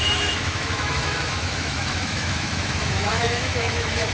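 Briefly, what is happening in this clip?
Busy street traffic: motor vehicle engines running steadily.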